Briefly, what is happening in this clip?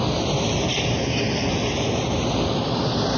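A steady, loud hiss like rushing air or surf, with a slow sweeping, phasing quality.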